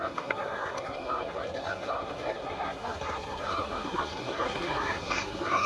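A small boat's engine running with a steady drone, under indistinct voices.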